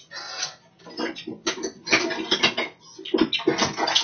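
A run of quick clicks and clatters, busiest in the second half: oysters in their shells knocking together in a styrofoam box as it is pulled out and handled.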